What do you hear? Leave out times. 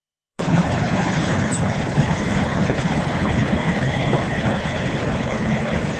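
Freight train of autorack cars rolling past at close range: a steady rumble and rattle of wheels on rail that holds an even level.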